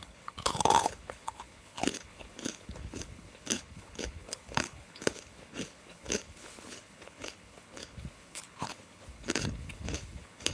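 Biting and crunching hard, dry-roasted chunks close to a microphone: a loud bite about half a second in, then a string of irregular crisp crunches as they are chewed, with another loud cluster near the end.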